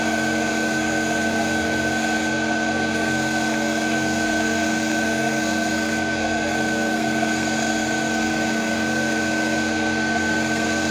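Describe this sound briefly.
Air compressor running steadily with a constant hum, feeding a spray gun that is applying PU sealer.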